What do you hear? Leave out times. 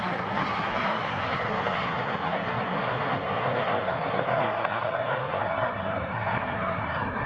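Jet engine noise from a Boeing 787-8's Rolls-Royce Trent 1000 engines as the airliner rolls out on the runway after touchdown.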